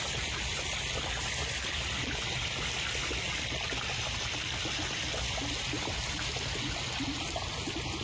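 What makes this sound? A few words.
waterfall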